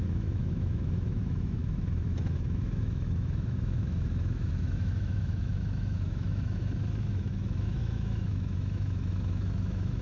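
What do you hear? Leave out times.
BMW R1250 RT's boxer twin engine running as the bike pulls away and gets under way.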